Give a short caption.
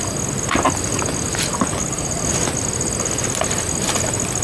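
Footsteps through grass and the dry crackle and snapping of a dead oil palm's rotting trunk fibre being handled.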